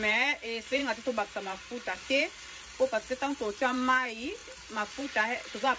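Chopped sweet potato leaves sizzling in a frying pan as they are stirred with a spatula, with a voice talking over it.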